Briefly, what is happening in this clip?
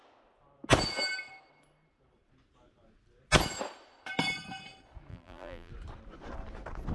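Glock 17 9mm pistol firing strings of shots at an irregular pace, with steel targets ringing on hits.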